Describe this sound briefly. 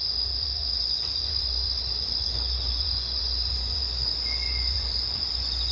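Insects trilling steadily in one unbroken high-pitched tone, with a low rumble underneath.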